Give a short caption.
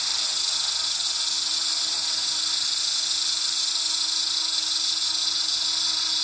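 Align T-Rex radio-controlled helicopter spooling up.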